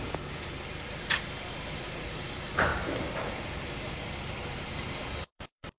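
Steady low background rumble with two short knocks, then the sound cuts off abruptly to dead silence near the end, broken only by two tiny blips.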